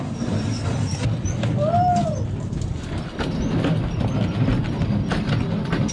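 Knocks and clicks of gear being handled on a fishing boat's deck over a steady low rumble, with one short call that rises and falls about two seconds in.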